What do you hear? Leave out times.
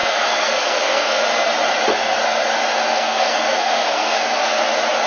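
Handheld hair dryer blowing steadily.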